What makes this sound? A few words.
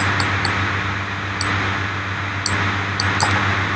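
computer mouse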